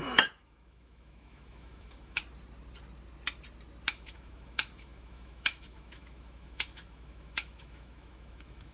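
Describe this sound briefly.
Microwave oven running with a steady hum while salad is tipped from a paper container onto a plate, with a few rustling, scraping strokes.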